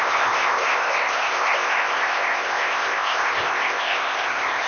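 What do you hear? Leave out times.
Audience applauding.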